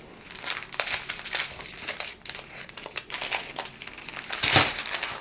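A long strip of small clear plastic bags of square diamond-painting drills crinkling and rustling as it is handled and unfolded, with many small crackles, loudest about four and a half seconds in.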